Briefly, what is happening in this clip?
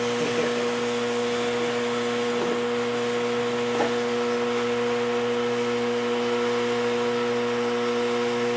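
Steady electric hum with an even background hiss, broken by a few faint short taps and knocks.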